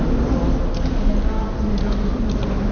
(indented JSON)
{
  "title": "Ljubljana main station - walk through pedestrian tunnel",
  "date": "2012-11-07 14:50:00",
  "description": "walk in pedestrian tunnel at Ljubljana main station\nSony PCM D50, DPA4060)",
  "latitude": "46.06",
  "longitude": "14.51",
  "altitude": "297",
  "timezone": "Europe/Ljubljana"
}